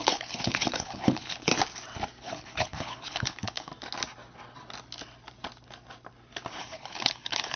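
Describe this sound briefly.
Trading card packaging being handled and torn open.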